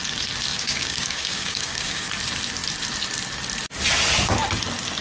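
Batter-dipped sukhiyan balls deep-frying in hot sunflower oil: a steady sizzle with fine crackling, the balls fried through and ready to lift out. The sound drops out for a moment about four seconds in, then comes back louder with one sharp knock.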